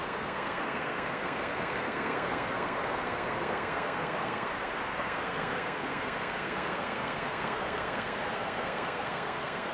Zandvoort-Aan-Zee, Nederlands - The sea
The sea at Strandreservaat Noordzand.